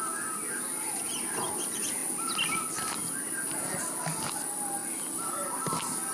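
Outdoor ambience through a compact camera's built-in microphone (Lumix TZ30): distant bird calls over a steady high whine, with a few sharp clicks near the end.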